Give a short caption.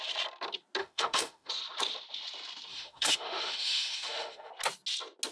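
Small magnetic balls snapping together with sharp, irregular clicks, and a rattling clatter of balls rolling and knocking against each other between the snaps.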